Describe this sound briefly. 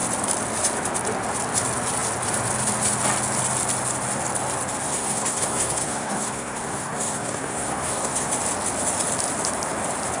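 Young German shepherd puppies play-fighting.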